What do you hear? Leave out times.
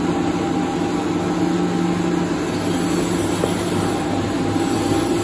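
Commercial induction stove running under a stainless stockpot of water: a steady electrical hum with low buzzing tones over the rush of its cooling fan.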